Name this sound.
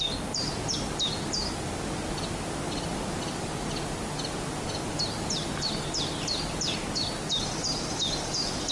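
woodpecker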